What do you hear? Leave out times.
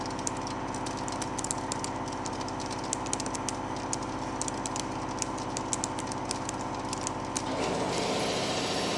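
Mori Seiki CNC mill dry-cutting hot-rolled steel plate with carbide tooling: a steady multi-tone spindle whine with a constant crackle of hot blue chips being thrown off.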